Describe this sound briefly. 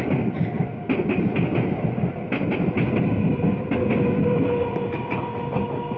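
Electric multiple-unit local train running past: its wheels click steadily over the rail joints over a rumble, with a steady whine from the train.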